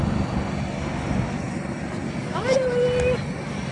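A steady low engine rumble, with a woman's voice giving one drawn-out, held exclamation about three seconds in.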